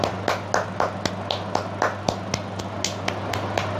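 A single person clapping, about four evenly spaced claps a second, over a low steady hum.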